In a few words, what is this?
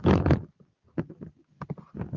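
man's voice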